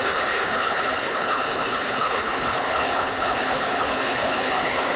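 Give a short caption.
Hair dryer on high fan with cool air, blowing wet acrylic paint outward into a bloom.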